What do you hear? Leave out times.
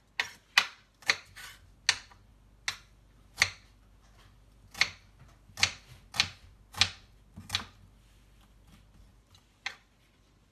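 Chef's knife cutting an onion on a wooden cutting board. It starts with a few light taps and rustles.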